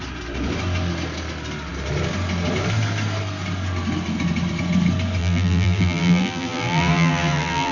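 Yamaha Enduro 15 hp two-stroke outboard motor pull-started, catching at once and running steadily. It is revved up briefly about seven seconds in, then eases back down.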